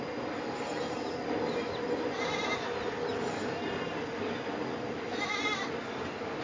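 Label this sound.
animal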